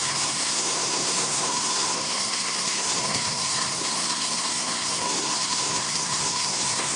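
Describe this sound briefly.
CNC plasma cutter's arc cutting galvanized sheet steel: a loud, steady hiss with a constant high tone.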